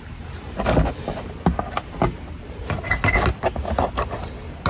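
Hands working a stiff insulated wire into holes in a cardboard board: a scatter of short scrapes, taps and rustles, with a busier cluster about halfway through.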